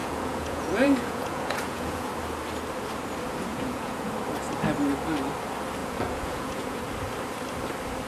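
Honey bees from an opened hive buzzing in a steady hum, with brief louder swells about a second in and about five seconds in.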